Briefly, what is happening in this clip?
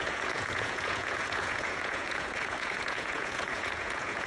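Audience applauding.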